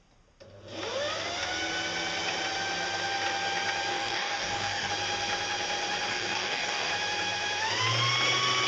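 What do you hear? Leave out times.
Electric sewing machine motor running the bobbin winder with the needle disengaged, winding thread onto the bobbin.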